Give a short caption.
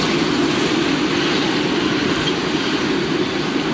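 Steady rushing noise of a rainstorm with wind and a low rumble, and a few faint ticks.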